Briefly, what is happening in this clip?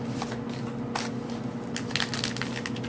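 Trading cards being handled and slid against each other by hand: a run of short, crisp crinkly rustles and clicks, irregular in timing.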